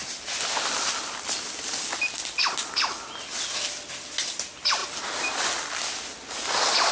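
Footsteps crunching through dry leaf litter and brushing through undergrowth, with several sharp twig cracks in the middle.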